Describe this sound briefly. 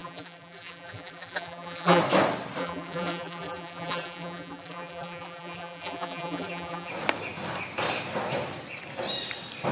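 Long-tailed macaques moving about on dry leaves and stone paving.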